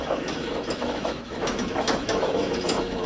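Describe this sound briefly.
Motor-driven rotating arm loaded with dumbbell weights, running with a continuous mechanical rattle of rapid clicks.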